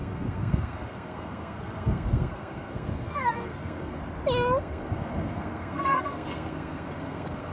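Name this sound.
cat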